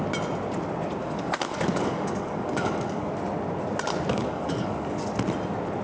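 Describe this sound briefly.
Badminton rally.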